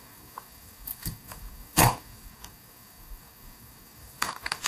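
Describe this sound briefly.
Slime being squeezed, stretched and pulled by hand, giving irregular sticky crackles, pops and tearing sounds.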